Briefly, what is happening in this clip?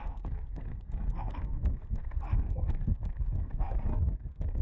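A runner's footsteps slapping on a paved road in a quick steady rhythm.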